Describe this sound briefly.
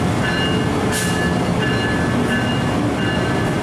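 Amtrak Keystone Service electric train running close by on the Northeast Corridor tracks: a loud, steady rumble of wheels on rail with several steady high-pitched whining tones over it.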